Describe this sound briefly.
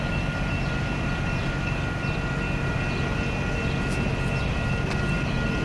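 Steady drone of a diesel commuter train.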